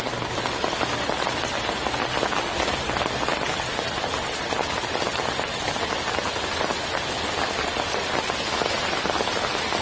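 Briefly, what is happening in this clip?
Steady splashing rush of floodwater running down over rocks and through leaf litter.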